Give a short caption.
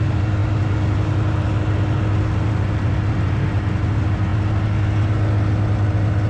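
A 1980 TX340 stock racing snowmobile's two-stroke engine idling steadily.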